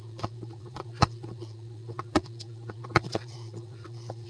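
Irregular small, sharp metal clicks and ticks of a screwdriver working an E-clip and small parts inside a Zebco One Classic spincast reel, the loudest about a second, two and a half, and three seconds in, over a steady low hum.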